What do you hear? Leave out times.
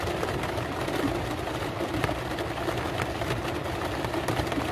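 Rain pattering on a campervan roof, heard from inside the van: a steady, even patter of many small drop taps.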